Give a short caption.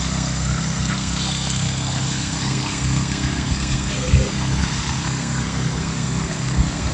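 A steady low engine hum from machinery running at a distance.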